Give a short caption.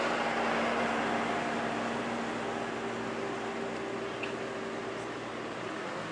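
Diesel engine of a Case loader running steadily close by, with a low drone and a broad rushing noise that fade gradually as the machine moves away.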